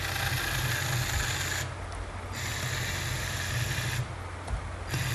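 Small electric motor and gears of a LEGO WeDo 2.0 robot car whirring faintly in three runs of a second or two each, with short pauses between, as the car is driven and turned.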